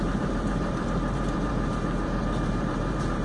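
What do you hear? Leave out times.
MAN Lion's City Hybrid city bus running, heard from inside the cabin.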